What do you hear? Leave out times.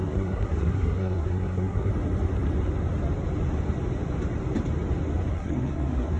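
Tour motor coach cruising at highway speed, heard from inside the cabin: a steady, loud low drone of engine and road noise.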